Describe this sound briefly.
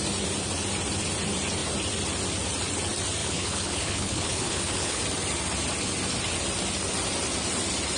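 Steady rushing hiss of water flowing through chilled-water pipework, over a constant low hum from the plant room's pumps, as the line's handwheel valve is opened.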